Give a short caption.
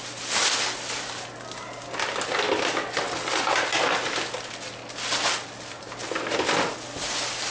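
Hard objects clattering, clinking and scraping as things are handled and moved about while cleaning, in irregular bursts with some rustling.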